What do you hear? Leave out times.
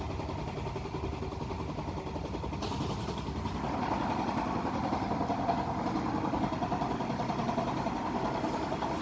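Inside an MTR A-Train electric multiple-unit car running at speed: a steady low rumble of wheels on rail and car-body noise.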